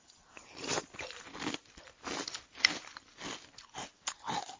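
A person chewing a mouthful of crunchy square cereal right at a headset mic, a run of irregular crisp crunches.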